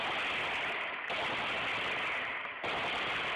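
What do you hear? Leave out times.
Long, very loud bursts of automatic gunfire. One burst tails off.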